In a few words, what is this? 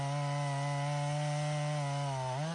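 chainsaw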